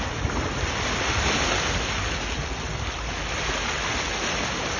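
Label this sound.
wind and waves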